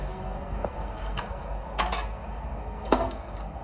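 Knocks and clinks of old metal and junk being shifted as an old metal lantern is pulled from a packed pile, the loudest a sharp knock about three seconds in.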